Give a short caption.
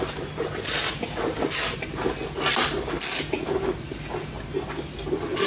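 A person tasting red wine, slurping it and drawing air through it in the mouth in a string of about seven short hissing sucks, the usual way of aerating wine on the palate while tasting.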